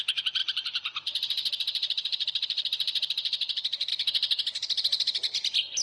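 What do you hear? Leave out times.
Sparrows giving a rapid, dense string of harsh chirps: the agitated chatter of fighting sparrows.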